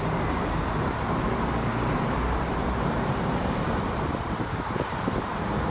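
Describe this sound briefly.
Boeing 777-300ER's two GE90-115B turbofan engines passing low overhead: a steady, deep jet roar.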